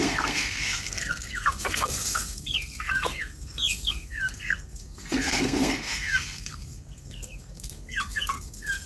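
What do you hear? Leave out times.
A flock of hens and roosters clucking while they feed, with many short high chirps throughout.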